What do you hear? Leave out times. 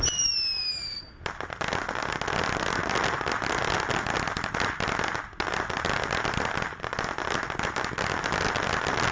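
Consumer ground fountain fireworks spraying sparks.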